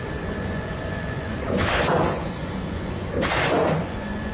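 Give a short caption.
CXD Smart Mat CMC computer-controlled mount cutter at work.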